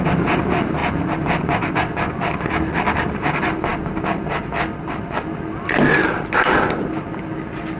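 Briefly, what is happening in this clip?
Faber-Castell pastel pencil working short strokes on PastelMat paper.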